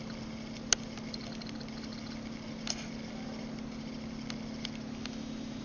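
A steady low hum with a few faint clicks, one sharper click about half a second in.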